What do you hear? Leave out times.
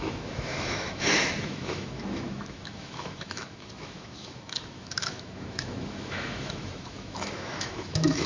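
Mouth chewing and crunching Pringles-style stackable potato crisps, with irregular short crunches.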